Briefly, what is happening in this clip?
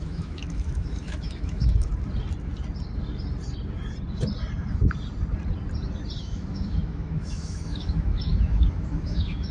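Small birds chirping on and off over a low background rumble.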